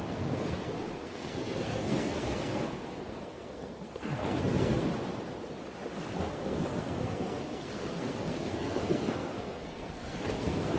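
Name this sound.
wind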